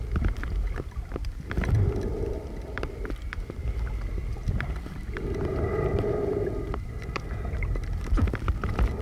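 Glass-bottom boat's engine droning low, heard from inside the hull, with a hum that swells twice and scattered short knocks and clicks.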